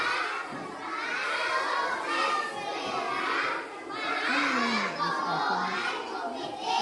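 A crowd of schoolchildren shouting and cheering together, many high voices overlapping.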